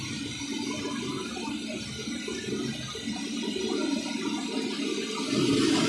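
Hot oil sizzling as potato sticks deep-fry in a wok, quieter at first and much louder from about five and a half seconds in.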